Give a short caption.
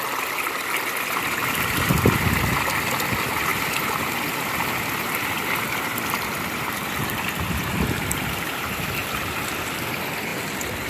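Water splashing steadily as it pours through a stacked-tray Gold Cube gold concentrator and spills into a plastic bucket.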